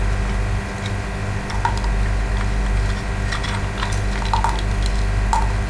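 A few light clicks and small knocks of hard plastic fountain-pump parts being handled and fitted together, over a steady low hum.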